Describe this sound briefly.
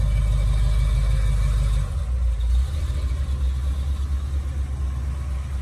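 1977 Chevrolet C20 pickup's 454 big-block V8 running as the truck rolls slowly along.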